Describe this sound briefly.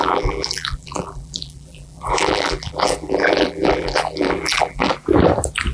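Close-miked biting and chewing of a stuffed bell pepper (dolma), with wet mouth clicks and smacks as the soft pepper and its filling are eaten. A faint steady low hum runs underneath.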